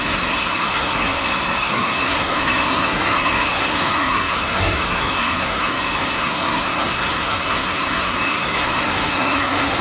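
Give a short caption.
Handheld hair dryer blowing steadily, a rush of air with a thin high whine, swelling a little at times as it is moved around the head while drying hair.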